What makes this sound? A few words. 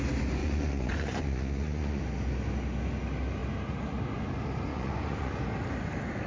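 truck engine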